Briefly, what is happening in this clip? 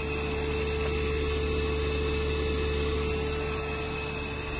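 Steady hum of an inverter air conditioner's compressor running under load, driven by its outdoor inverter board, with a constant mid-pitched tone.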